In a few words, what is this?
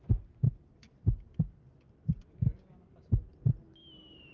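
explosion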